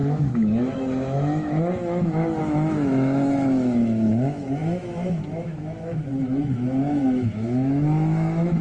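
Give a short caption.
Stunt motorcycle engine revving hard, its pitch rising and falling over and over as the rider throws the bike around in tight circles.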